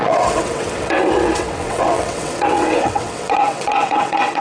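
Chopped onion sizzling in hot coconut oil in a frying pan as it is sautéed, with a utensil stirring and scraping across the pan several times, some strokes giving a short squeak.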